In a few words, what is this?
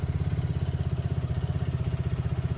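motorcycle engine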